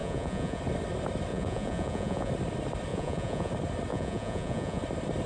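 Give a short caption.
Steady, loud engine drone heard from inside a vehicle cab, with no change in pitch.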